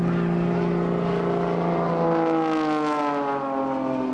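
Aerobatic propeller plane's piston engine droning overhead, its pitch falling steadily from about two seconds in as it passes by.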